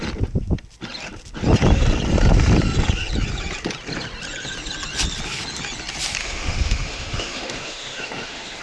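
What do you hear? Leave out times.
Battery-powered Power Wheels kids' ATV driving over dirt.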